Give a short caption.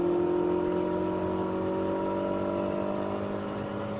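Classic Ferrari V8 race car engine heard from inside the car, pulling hard with its pitch climbing.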